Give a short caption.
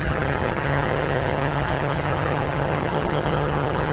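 City street traffic.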